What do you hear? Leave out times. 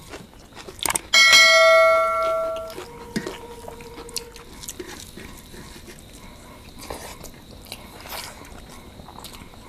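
Close-up eating sounds of rice and curry eaten by hand: chewing, and fingers clicking and scraping on metal plates.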